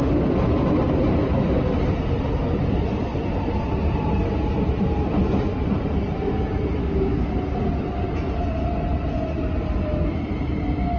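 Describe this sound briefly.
Keikyu New 1000 series (1500 subseries) electric train running, heard from inside the car.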